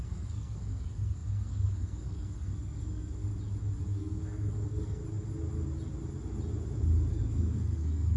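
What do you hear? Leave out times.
Cicadas keeping up a steady, high, even buzz, over a low rumble.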